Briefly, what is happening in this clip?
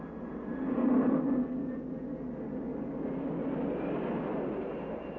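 Lockheed F-104 Starfighter's General Electric J79 turbojet running up on the ground: a steady rushing roar with a high whine that climbs in pitch as the sound builds.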